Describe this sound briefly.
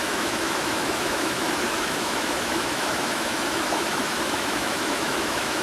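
Shallow mountain river flowing steadily over rocks and gravel, an even rush of water.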